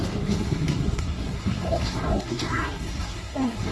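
Metal two-wheeled hand trolley rattling and clattering as it is pushed over rough, dry ground. A child's high voice calls out briefly in the middle.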